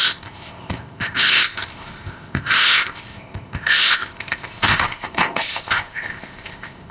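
Stampin' Up! SNAIL adhesive tape runner drawn across the back of a paper panel in about six short strokes, roughly one a second. It is laying down adhesive before the panel is layered onto the card.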